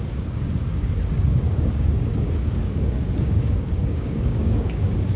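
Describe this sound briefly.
Thunder rumbling on and on over steady heavy rain, with faint ticks of raindrops.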